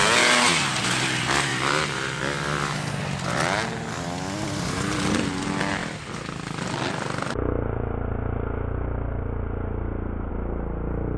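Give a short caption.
Motocross bike engines revving hard, the pitch sweeping up and down through the gears, across several abruptly cut clips.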